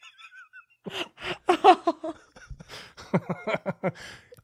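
People laughing in irregular bursts with breathy gasps, starting about a second in.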